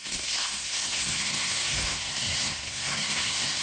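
Cut okra frying in hot oil in a metal pan, a steady sizzle, while a flat metal spatula stirs and scrapes it around the pan.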